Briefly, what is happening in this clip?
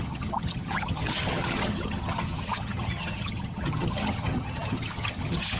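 A boat's engine running with a steady low hum under a rushing noise, with scattered knocks and clicks.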